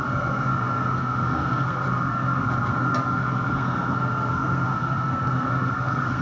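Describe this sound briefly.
Electric stand fan running: a steady low motor hum with airflow noise and a constant high-pitched tone.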